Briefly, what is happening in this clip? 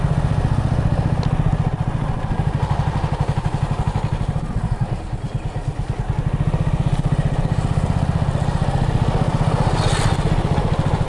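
A motorcycle engine running steadily at low speed, a dense low rumble with a fine regular pulse.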